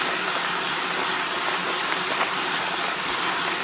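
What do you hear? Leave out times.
A vehicle under way.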